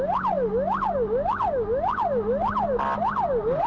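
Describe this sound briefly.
Emergency vehicle siren on a fast yelp.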